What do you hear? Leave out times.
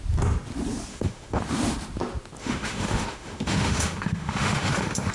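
Packaging being handled on a tabletop: repeated knocks and thumps, zipper and rustling of a nylon helmet bag, and the swish of a cloth helmet sack as a full-face motorcycle helmet is drawn out of it.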